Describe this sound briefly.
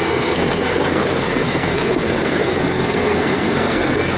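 Tractor engine running steadily while a land plane drags across a hard-packed gravel road, its cutting edges scraping and crunching the gravel, with scattered clicks of rock.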